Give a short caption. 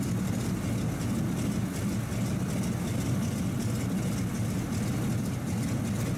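The 18-cylinder Pratt & Whitney R-2800 Double Wasp radial engine of a Republic P-47D Thunderbolt idles steadily with its propeller turning, the aircraft standing still on its chocks.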